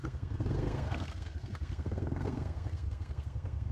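Honda CRF110F pit bike's small single-cylinder four-stroke engine running at low speed, blipped up and back down twice as the bike is turned around on a slope.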